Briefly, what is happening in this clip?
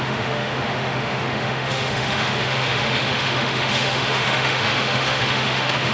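Churro batter frying in hot oil in a stainless steel pan: a steady sizzle, with a low steady hum underneath.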